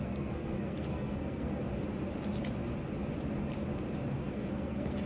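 Clear plastic budget pouches being leafed through by hand, giving a few faint, scattered crinkles and ticks.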